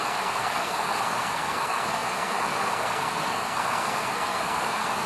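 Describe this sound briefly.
Steady, even rush of a flowing river.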